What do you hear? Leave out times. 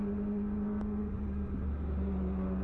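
Kawasaki Ninja ZX-25R's 249 cc inline-four engine running under way. The engine note holds steady.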